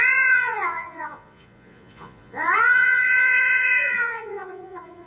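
Grey short-haired cat yowling defensively at a hand reaching toward it. It gives two long drawn-out yowls: a short one at the start, then a longer one from about two seconds in, which sinks lower in pitch as it trails off near the end.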